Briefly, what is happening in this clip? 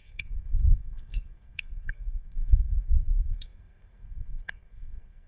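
Computer keyboard typing: clusters of quick key clicks with pauses between short runs of keystrokes. Several low dull thumps, louder than the clicks, come in between.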